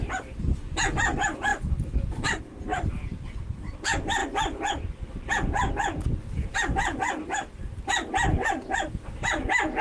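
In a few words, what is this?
dog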